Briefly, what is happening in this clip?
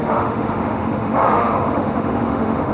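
Motorcycle engine running steadily, heard from on the bike with wind noise.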